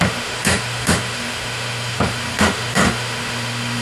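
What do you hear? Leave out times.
Mallet tapping a part into place on a South Bend lathe gearbox.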